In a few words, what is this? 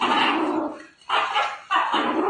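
animal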